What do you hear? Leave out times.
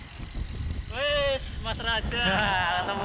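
Wind buffeting the microphone of a camera carried on a moving road bike, a steady low rumble.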